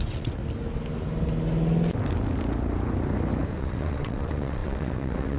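A motorcycle engine idling with a steady low hum. About one and a half seconds in it changes to a motorcycle being ridden along a road, engine and wind noise heard from the rider's helmet.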